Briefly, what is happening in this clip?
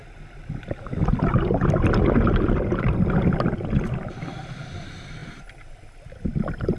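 Scuba diver breathing through a regulator underwater.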